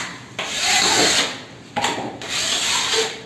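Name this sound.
grout scraping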